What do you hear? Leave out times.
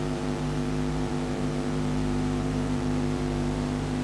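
Steady electrical hum with a stack of unchanging tones over a constant hiss; nothing else sounds. It is typical of a silent home-movie film transferred to video with only equipment hum on the track.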